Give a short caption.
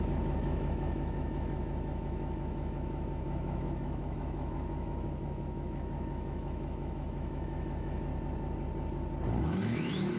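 LLY Duramax diesel with a 64mm turbo idling with a steady turbo whistle.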